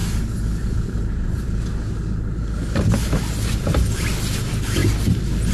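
Low, steady hum of a car's engine and road noise heard from inside the vehicle as it moves slowly, with a few light knocks in the second half.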